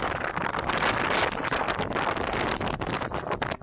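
Wind buffeting the microphone in a loud, gusty rush that drops away just before the end.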